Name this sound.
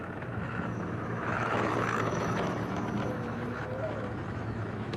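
RC car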